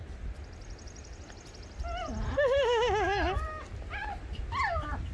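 Puppies giving high, wavering yelping cries while they chase: one long cry about two seconds in, then a few shorter ones.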